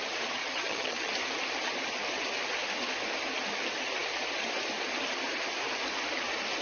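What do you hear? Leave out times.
Mountain stream water flowing steadily, an even rushing hiss without pauses.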